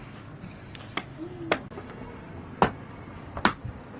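Wood fire under a cooking pot crackling, with about five sharp, separate pops spaced irregularly.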